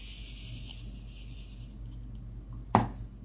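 Diamond painting pen and resin drills handled over a plastic tray and canvas. A faint scratchy hiss lasts about two seconds, then a sharp tap comes about three seconds in, followed by a quick run of small clicks as drills are set onto the canvas.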